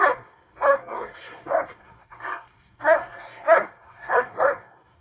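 German shepherd barking repeatedly, loud and often in pairs, about two barks a second. It is protective barking at a person mock-striking its owner.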